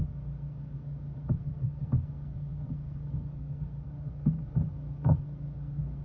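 A soldering iron's tip pressing and scraping on the hard HDPE plastic of a kayak hull as it smooths a melted-in plastic patch, giving a few soft taps, the strongest about four and a half seconds in, over a steady low hum.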